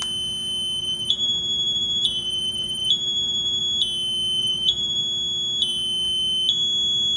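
NE556-driven piezo buzzer backup bell sounding a continuous high-pitched tone that steps back and forth between two close pitches about once a second, switched on by a 315 MHz keyfob remote. A couple of faint clicks come just before it starts.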